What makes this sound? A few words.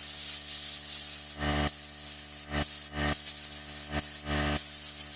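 air blow gun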